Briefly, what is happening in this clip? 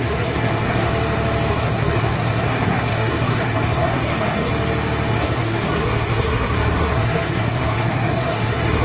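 Scrap car-shell baler's hydraulic power unit running steadily while it works the grab arm.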